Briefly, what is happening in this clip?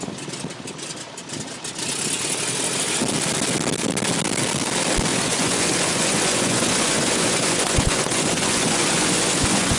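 Open-cockpit biplane's radial engine and propeller, heard from the cockpit through heavy wind rush.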